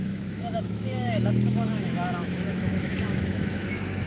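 An engine running steadily with a low, even hum. A faint voice calls out during the first half.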